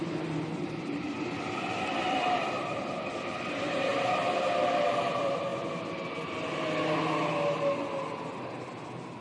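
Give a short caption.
Waratah double-deck electric train pulling into the platform and slowing, with a rising rumble as it comes alongside. Its electric drive whines in several falling tones as it brakes.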